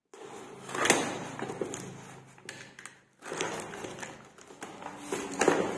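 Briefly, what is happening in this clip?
Packaging being opened and handled: rustling and crinkling with scattered clicks and knocks, in three stretches that start and stop suddenly with short silences between.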